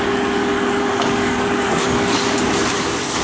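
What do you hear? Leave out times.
Aljon 580 car logger's engine and hydraulics running steadily with a constant whine, while its grapple crane clanks and crunches against scrap metal and a car body.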